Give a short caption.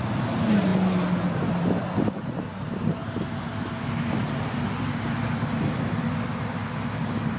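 Turbocharged Chevy Silverado's engine held at high revs during a burnout.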